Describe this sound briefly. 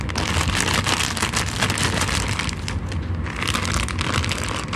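Thin plastic takeaway bag crinkling and rustling as it is handled and slid out from under a mango salad, letting the salad tip into a bowl.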